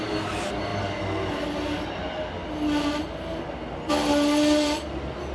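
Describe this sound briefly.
Train running through the station with its horn sounding.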